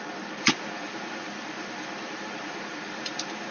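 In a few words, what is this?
click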